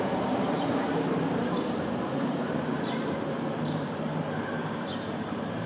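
Steady traffic hum with a faint, short falling chirp about once a second from a house sparrow.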